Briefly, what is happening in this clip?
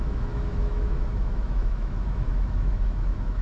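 Steady low rumble of a car on the move, engine and tyre noise with no let-up.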